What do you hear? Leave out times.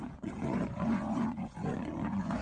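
A tiger and a lion fighting: loud, continuous growls and roars that barely let up.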